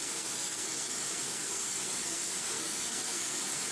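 EGO 56V cordless pressure washer spraying a jet of water onto concrete through a 15-degree nozzle on its high setting, making a loud, steady hiss over the pump's running. The spray cuts off suddenly at the end as the trigger is released.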